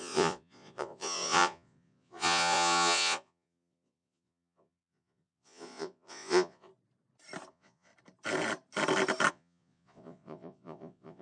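A Maktec cordless drill running in short bursts as it drives screws into pine boards, the longest run lasting about a second. In the last few seconds there is a quieter run of rapid, even ticks.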